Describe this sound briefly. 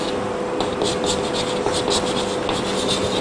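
Chalk scratching on a blackboard as words are written, in many quick short strokes and taps, faint, with a steady hum underneath.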